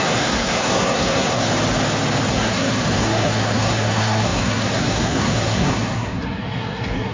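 John Deere 7760 cotton picker running while harvesting: a loud, steady machine drone with a low hum and a thin high whine. About six seconds in, the whine cuts out and the sound becomes quieter and duller.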